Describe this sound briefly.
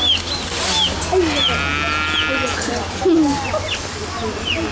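Farmyard chickens.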